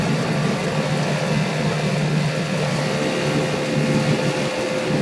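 Outboard motor of a small launch running steadily at cruising speed: a constant low drone with a faint steady whine above it, over an even rushing noise.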